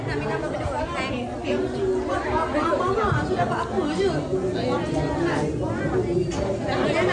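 Overlapping chatter of several people talking at once, with no single voice standing out.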